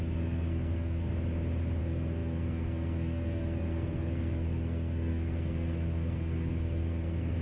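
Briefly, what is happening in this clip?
Piper PA-28's piston engine and propeller droning steadily in flight, holding an even pitch and level.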